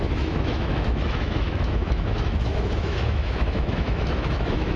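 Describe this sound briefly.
Intermodal freight train's trailer-carrying flatcars rolling past at close range: a steady, unbroken rumble of steel wheels on the rails.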